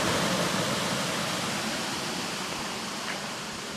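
Water rushing out through a levada sluice gate in a steady, even gush that slowly fades as the gate is being closed.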